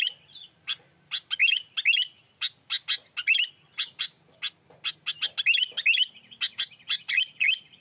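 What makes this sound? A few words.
bulbul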